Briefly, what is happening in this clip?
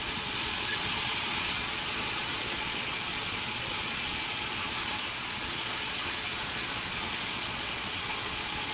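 Sawmill band saw running and ripping a wooden plank lengthwise: a steady, even hiss-like noise that keeps up without a break.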